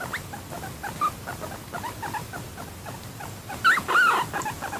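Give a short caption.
Guinea pig making many short squeaks and chirps.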